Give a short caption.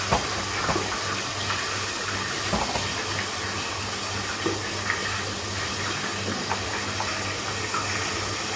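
Chicken frying in hot oil under the glass lid of a frying pan.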